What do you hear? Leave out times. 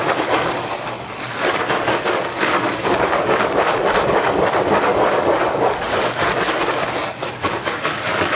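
Sterile grain rustling and rattling inside a plastic spawn bag as the bag is shaken and kneaded to break the agar wedges into fragments and spread the mycelium through the grain. It is a dense, continuous crackle.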